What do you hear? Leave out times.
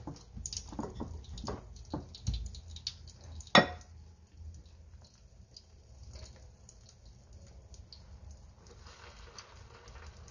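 Egg-dipped seafood and mushroom pancake pieces sizzling in oil in a non-stick grill pan.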